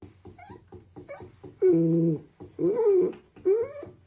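Dachshund vocalizing: a run of short squeaky whines, then three long whining calls, the first held level, the second rising and falling, the third rising.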